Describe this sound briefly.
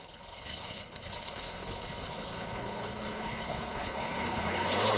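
Datsun Stanza's engine revving up.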